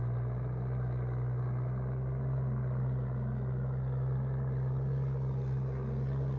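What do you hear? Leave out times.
Diesel tractor engine running hard at steady high revs, close and loud.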